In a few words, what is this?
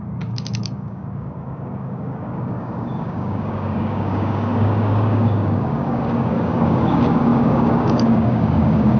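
vehicle engine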